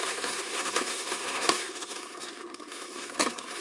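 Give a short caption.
Black plastic parcel wrap being slit with a knife and pulled back from the bubble wrap beneath: crinkling and rustling of plastic with sharp clicks and snaps.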